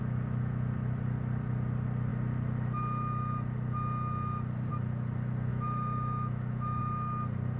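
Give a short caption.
A truck engine idling steadily with a low, even hum.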